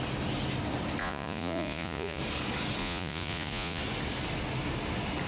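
Carrots, broccoli and green beans sizzling as they are sautéed in a frying pan over a high gas flame, with a steady rushing noise throughout.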